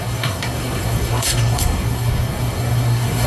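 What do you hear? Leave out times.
Scattered light clicks and taps of a speed square and pencil handled against a wooden fence post while a cut line is marked, over a steady low hum.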